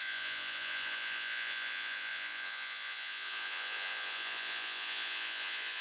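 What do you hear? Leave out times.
A handheld electric power tool running steadily as it cuts.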